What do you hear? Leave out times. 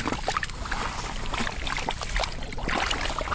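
Muddy water sloshing and splashing in irregular bursts.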